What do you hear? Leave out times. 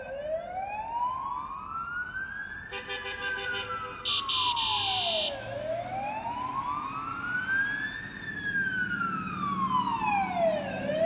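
Several emergency-vehicle sirens wailing together as a convoy of fire trucks approaches.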